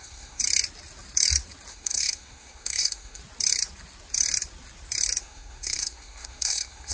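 Hand ratchet clicking in about eleven quick back-strokes, roughly one every three-quarters of a second, as it turns out the 10 mm bolts of a Toyota Camry's transmission pan.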